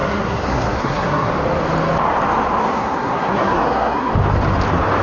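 Steady city traffic noise: a wash of passing cars, with a deeper rumble joining about four seconds in.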